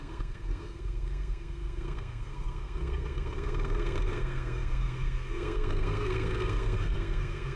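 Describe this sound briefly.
Dirt bike engine running close up while riding along a gravel track, its pitch rising and falling several times as the throttle is opened and eased off.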